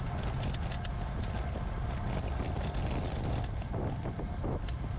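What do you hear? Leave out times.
Steady wind rushing over the microphone of a camera carried on a bicycle at racing speed: a loud, unbroken low rumble.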